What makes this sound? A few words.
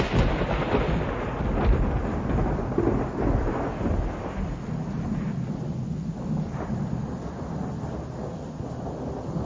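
rumble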